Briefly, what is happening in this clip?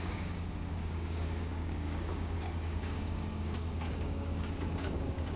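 Diesel engine of a scrap-handling machine with an orange-peel grapple, running steadily with a low drone.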